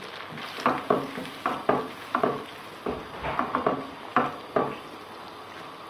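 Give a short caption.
Chopped onions frying in melted butter with a steady sizzle, while a utensil stirs them, scraping and knocking against the nonstick pan in a dozen or so short, sharp strokes.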